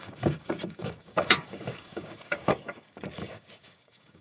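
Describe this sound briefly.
Irregular metallic clinks, knocks and scrapes as a front drive shaft is wiggled by hand and worked loose from the wheel hub.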